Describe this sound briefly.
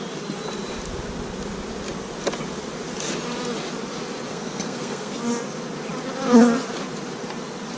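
Honeybee colony buzzing steadily around the open hive as it is closed up.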